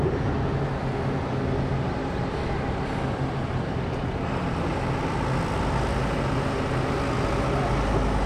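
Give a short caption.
Steady engine rumble with a low hum.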